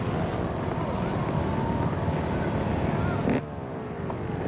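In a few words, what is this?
motorcycle engine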